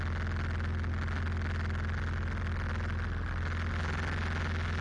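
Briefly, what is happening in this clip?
Predator 212cc single-cylinder four-stroke engine running steadily as an inboard driving a canoe.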